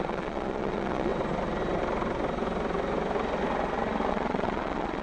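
Helicopter in flight: the main rotor beats in a steady, rapid chop over the engine noise.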